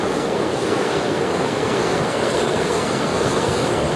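Sea waves washing steadily on a rocky shore.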